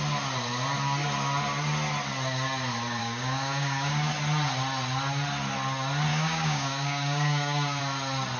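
A two-stroke chainsaw engine running steadily, its pitch dipping slightly now and then.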